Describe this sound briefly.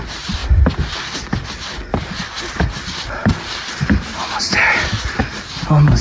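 Hiking boots climbing wooden trail stairs: irregular knocks and thuds of footfalls on the timber treads.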